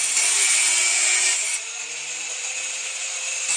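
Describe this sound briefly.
Angle grinder with a thin cutting disc, mounted on a sliding rail, cutting through sheet steel: loud grinding stretches come and go over the motor's steady whine as the disc is pushed through in several passes.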